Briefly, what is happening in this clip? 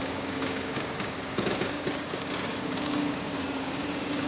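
Heavy diesel construction machinery running steadily.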